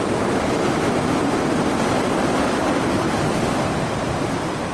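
Ocean surf breaking against a rocky shore: a steady, loud rushing wash of water.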